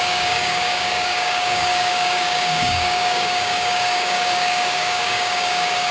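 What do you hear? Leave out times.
Canister vacuum cleaner running steadily, a constant whine over the rush of suction, with a few soft knocks as it is worked over the floor.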